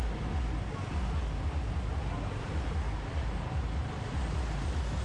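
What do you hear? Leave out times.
Road traffic noise: motorbikes and cars moving along the street, with a steady heavy low rumble.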